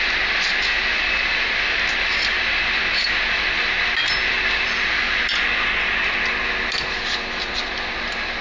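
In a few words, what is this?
stamping machine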